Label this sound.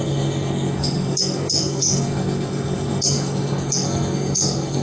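lovebird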